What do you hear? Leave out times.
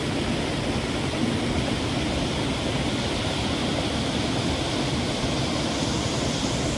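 Waterfall.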